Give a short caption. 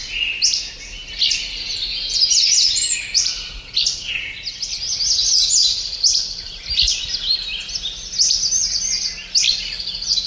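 A chorus of songbirds: many quick overlapping chirps and trills, going on without a break.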